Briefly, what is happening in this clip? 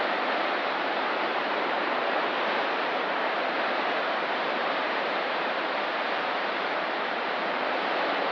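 Ocean surf washing steadily, a continuous hiss of breaking water with no single wave standing out.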